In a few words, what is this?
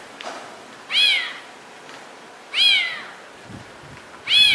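cat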